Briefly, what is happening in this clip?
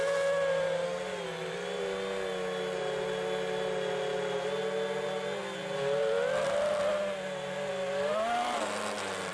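FPV quadcopter's brushless motors and propellers whining as heard from the onboard camera, the pitch rising and falling with throttle.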